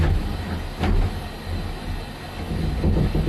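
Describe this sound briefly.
Sewer inspection camera and its push cable being worked back and forth in a drain line: irregular knocks and clicks over a low rumble of handling.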